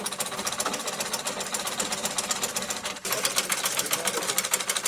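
Treadle sewing machine stitching at speed: a rapid, even clatter of the needle mechanism, with a brief pause about three seconds in.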